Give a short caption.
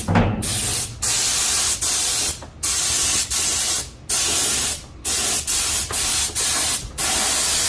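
Compressed-air spray gun hissing as it sprays glue.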